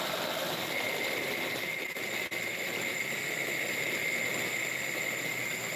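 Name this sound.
blender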